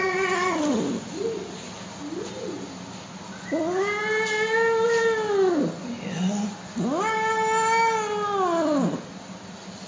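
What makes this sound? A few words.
cat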